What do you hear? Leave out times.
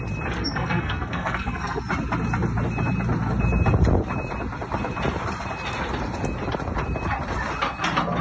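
Case CX250C excavator's diesel engine and hydraulics running under load as the boom and bucket work.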